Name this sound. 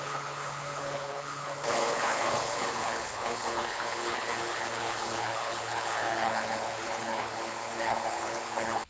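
orbital sander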